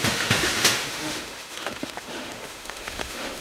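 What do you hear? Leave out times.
Light rain falling, with irregular sharp taps and clicks throughout.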